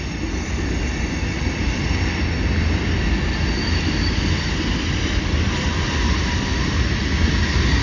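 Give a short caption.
Freight train cars rolling over a railway bridge in a sharp curve, with a steady low rumble and high wheel squeals that come and go as the wheel flanges grind against the rail.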